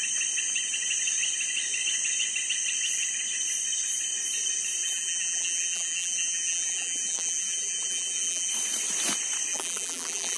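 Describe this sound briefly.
Steady high-pitched chorus of night insects, with a pulsing trill among them.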